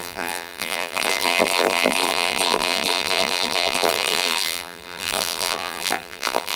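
Boreal 24 folding saw cutting through a dead branch in quick back-and-forth strokes. The sawing starts about a second in and stops a little past halfway as the piece comes free. A few separate knocks follow.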